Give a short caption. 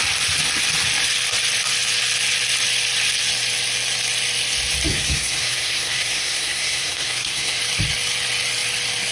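Chicken pieces and shimeji mushrooms sizzling in hot oil in a frying pan.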